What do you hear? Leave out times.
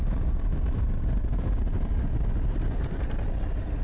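Aprilia Tuareg 660's parallel-twin engine running under way on a dirt trail, with heavy wind rumble on the microphone.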